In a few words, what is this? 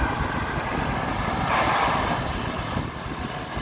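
tractor engine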